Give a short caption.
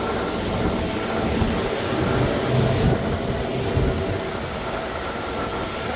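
Heavy road-construction machinery engine running steadily.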